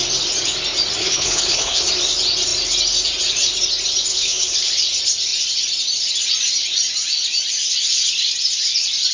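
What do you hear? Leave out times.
A large flock of small aviary birds chirping all at once: a dense, continuous chorus of high-pitched chirps with no pauses.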